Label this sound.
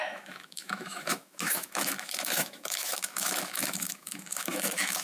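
packaging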